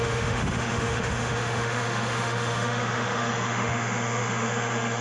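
Steady electric hum and rushing air of room fans running.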